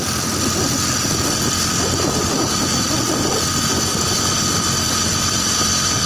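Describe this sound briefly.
Motorbike engine running at a steady cruising speed, mixed with constant wind and road noise.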